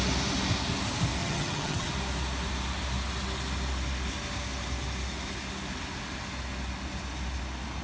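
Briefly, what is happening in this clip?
Irish Rail 22000 Class diesel multiple unit pulling away, its diesel engines giving a low steady drone.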